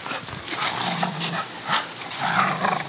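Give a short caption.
Two dogs play-fighting and tugging over a stick.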